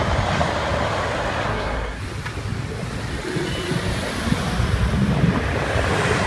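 Wind rushing over the microphone of a camera on a moving bicycle, with road rumble and city traffic underneath; a few light clicks near the end.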